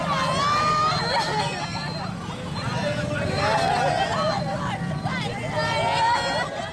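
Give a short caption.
Several people's voices wailing and crying out over one another, with a steady low hum beneath.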